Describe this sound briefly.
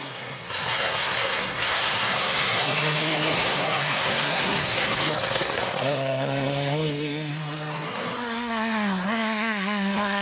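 Rally cars passing one after another at full throttle, among them a Mitsubishi Lancer Evolution and a Peugeot 106: engines revving hard through gear changes.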